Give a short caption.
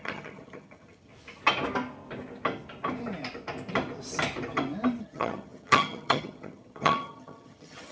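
Steel pins and plow-mount hardware being handled and fitted: irregular metal clicks, clanks and short scrapes, some ringing briefly.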